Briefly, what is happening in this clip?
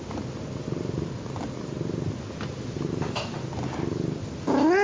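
Domestic cat purring steadily.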